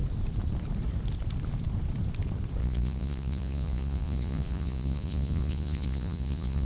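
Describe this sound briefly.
Wood campfire crackling with scattered sharp pops over a low steady rumble.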